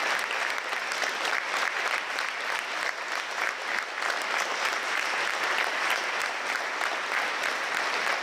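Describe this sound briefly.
Theatre audience applauding.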